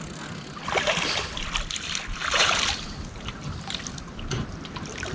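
Water splashing and churning at the surface as a hooked catfish is reeled up beside a boat, with two louder swells about a second and a half and two and a half seconds in.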